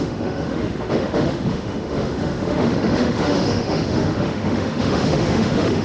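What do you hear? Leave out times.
Kintetsu electric train accelerating away.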